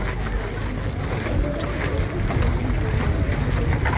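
Wind buffeting a phone's microphone as a steady low rumble, with scattered small knocks of handling as the person filming walks.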